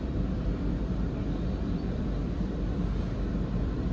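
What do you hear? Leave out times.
Sydney Trains electric suburban train running along the line, heard from inside the carriage: a steady rumble of wheels on rail with a low motor hum and a few faint clicks.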